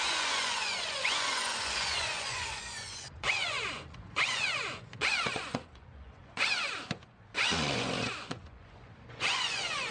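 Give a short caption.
Corded electric drill boring pin holes through a wooden knife handle in a series of short runs, stopping and starting, its motor pitch sliding as it speeds up and slows.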